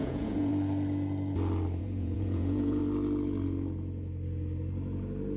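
McLaren 720S twin-turbo V8 starting with a quick rising rev flare, then running at a steady idle that swells briefly about two and a half seconds in.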